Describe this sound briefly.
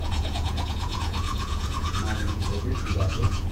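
Manual toothbrush scrubbing teeth in rapid, even back-and-forth strokes.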